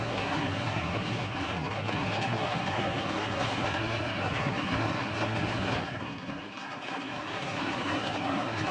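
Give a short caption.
Tractor pulling a 30-foot bi-fold roller/crimper through cereal rye: the engine runs steadily under load, mixed with the rattle of the rolling crimper.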